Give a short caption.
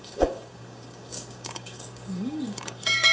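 A few sharp clicks and knocks.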